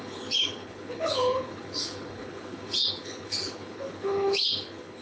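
Congo African grey parrot calling with short whistles and sharp, squeaky high chirps: a short whistle about a second in, a steady two-tone whistle about four seconds in, and chirps at about half a second, three seconds and, loudest, near the end.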